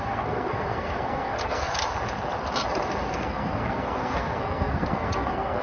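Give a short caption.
Bicycle riding along an asphalt road: a steady rush of wind and tyre noise, with scattered light clicks.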